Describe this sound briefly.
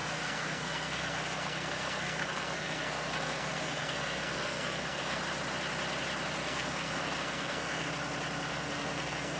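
Kioti CS2410 compact tractor's three-cylinder diesel idling steadily just after a semi-cold start, its block heater having been plugged in for about an hour.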